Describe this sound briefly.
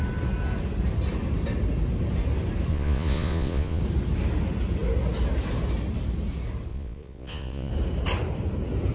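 Freight train of covered hopper cars rolling past close by: a steady rumble of steel wheels on rail with scattered clicks and clanks.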